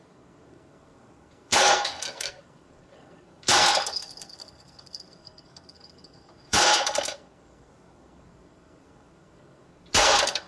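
Crosman AK1 CO2-powered .177 BB rifle firing four single semi-auto shots, each a sharp crack with a brief rattle, spaced two to three seconds apart. The second shot is followed by a high metallic ring lasting about two seconds.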